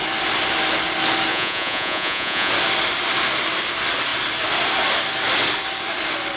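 Matzo dough sheeting and cutting machinery running: rollers and drive motors of a Clermont dough sheeter making a steady mechanical din with a constant hum.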